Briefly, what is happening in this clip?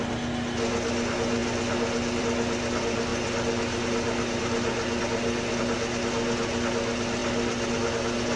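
Metal lathe running, its spinning chuck turning down a mild steel rod.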